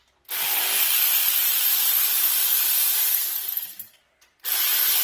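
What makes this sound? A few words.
power ratchet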